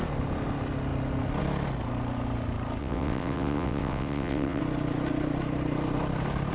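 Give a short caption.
Dirt bike engine running hard under throttle, its pitch rising and falling as the rider speeds up and backs off, with wind noise on the helmet-mounted microphone.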